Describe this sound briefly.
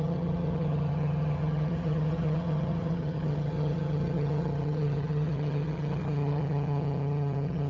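Suzuki GSX-R sportbike's inline-four engine running at a steady cruise, its pitch gently rising and falling.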